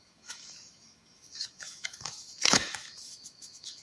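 Tarot cards handled on a table: a card slid out and turned over, with a few short scrapes and taps, the loudest a little under three seconds in.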